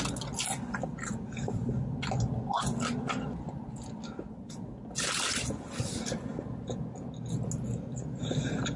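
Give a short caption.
Close-up chewing of a burger with mouth sounds, broken by irregular short crunchy, crackling bursts.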